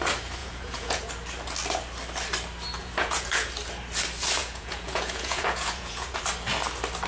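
Scattered light clicks and short rustles of trading cards and their packaging being handled, over a steady low hum.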